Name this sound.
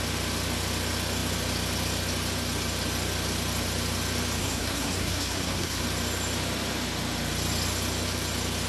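engine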